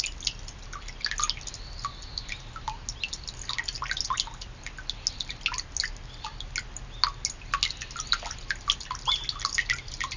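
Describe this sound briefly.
Water dripping and trickling from a bamboo spout into the stone basin of a Shinto shrine's temizuya (purification font): irregular, quick high plinks of drops hitting the water surface, over a steady low hum.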